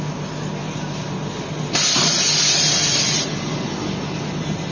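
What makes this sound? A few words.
pneumatic press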